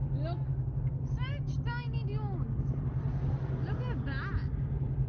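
Steady low drone of a Nissan Xterra cruising on a highway, heard from inside the cabin, with short high-pitched voices over it.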